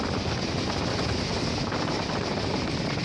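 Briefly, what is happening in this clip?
Passenger train running at speed, heard from inside a carriage: a steady rumble of the wheels on the rails with continual rattling and clicking.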